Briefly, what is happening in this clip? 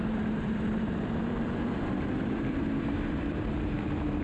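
Yamaha four-stroke snowmobile engine accelerating.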